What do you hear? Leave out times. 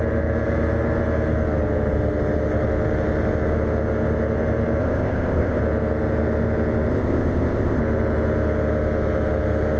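Paramotor engine and propeller running steadily in flight.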